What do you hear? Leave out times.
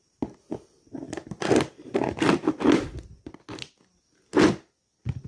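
Packing tape on a cardboard carton being slit with a small blade and pulled apart.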